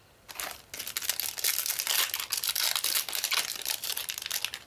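Foil Yu-Gi-Oh booster pack wrapper crinkling as it is handled and torn open: a dense run of crackles and small clicks starting about half a second in.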